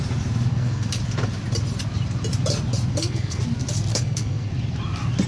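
Busy street-stall background: a steady low motor hum with scattered sharp clinks of metal utensils and faint voices.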